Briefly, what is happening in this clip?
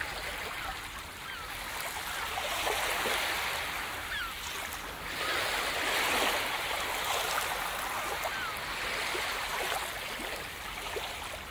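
Gentle surf.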